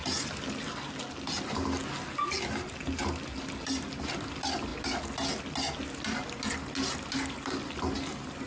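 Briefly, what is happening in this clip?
A metal spatula scrapes and knocks against a large metal kadai as chicken pieces in masala are stirred and turned. The pan sizzles underneath.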